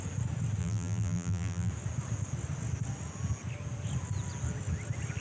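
Riverside ambience: insects trilling steadily and high, a few short bird chirps, and wind rumbling unevenly on the microphone.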